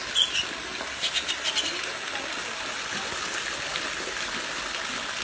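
Waterfall water spraying and trickling down a rock face in a steady hiss. Short high bird chirps come about half a second in, then a quick run of them between one and two seconds.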